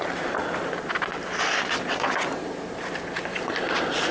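Comic book pages being turned and handled: faint paper rustles and soft clicks, loudest about one and a half to two and a half seconds in.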